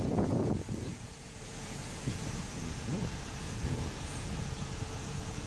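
A school bus's diesel engine running close by: a steady low rumble with a thin, steady whine over it, louder in the first second.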